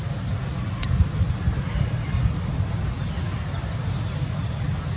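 Insect chorus outdoors: a high, steady buzz that swells and fades about once a second, over a low rumble, with a single click about a second in.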